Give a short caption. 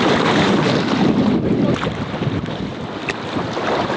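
Strong wind buffeting the microphone.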